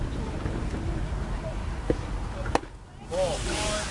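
Baseball pitch smacking into the catcher's mitt, one sharp pop about three-quarters of the way through, after a smaller knock, over spectators' chatter. Voices pick up again just after the catch.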